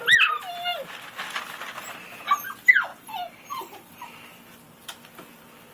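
Seven-week-old rough collie puppies yipping and whining: short high calls that fall in pitch, one loud call about half a second in and a quick run of several more around three seconds in.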